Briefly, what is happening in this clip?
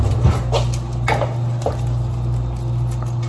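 Kitchen scissors snipping chives: scattered light clicks and snips, heard over a steady low hum.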